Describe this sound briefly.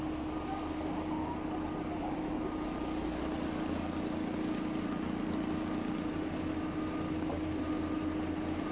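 Heavy diesel engine of a tipper dump truck running steadily at raised revs while its bed is tipped to unload dirt.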